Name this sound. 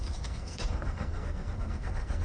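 rubbing stick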